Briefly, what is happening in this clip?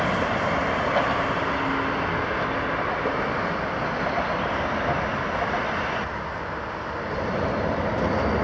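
Steady road traffic noise from passing vehicles, swelling and fading as they go by.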